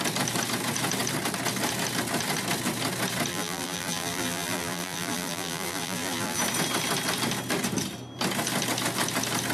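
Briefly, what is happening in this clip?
Typewriter being typed on fast and without letup, the keys striking in a dense clatter.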